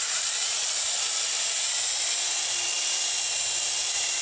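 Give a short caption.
Power drill running at a steady speed with a steady motor whine, its bit boring through the plastic top of a 55-gallon plastic barrel.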